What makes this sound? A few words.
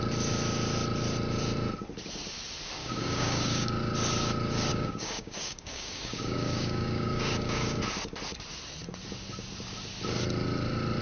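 airbrush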